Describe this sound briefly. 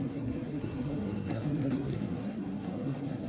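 Sanriku Railway diesel railcar running along the track, its engine humming steadily under the cab floor, with wheels clicking over rail joints and points.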